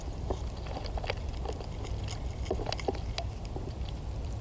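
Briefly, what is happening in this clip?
Short-beaked echidna foraging for ants, its snout working in dry grass and an old log.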